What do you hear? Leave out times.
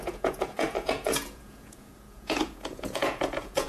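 Cross-head screwdriver turning the thumb screws of an Arctic Freezer 34 CPU cooler into its mounting standoffs: bursts of quick metallic clicks and taps in four spells, with short pauses between.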